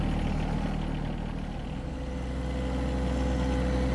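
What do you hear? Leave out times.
Compact tractor engine running steadily under way, with a steady high whine over the engine note.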